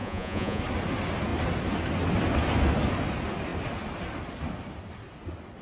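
Strong storm wind blowing in a loud gust that builds to a peak about halfway through, then eases off.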